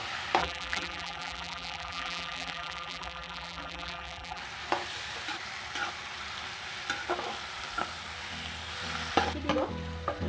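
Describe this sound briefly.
Onions and spices sizzling in hot oil in a metal kadai, stirred with a spatula that scrapes and clinks against the pan now and then.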